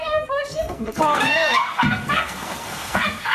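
A plastic kayak sliding off a wooden dock into a lake with a splash and wash of water, under excited voices of onlookers calling out.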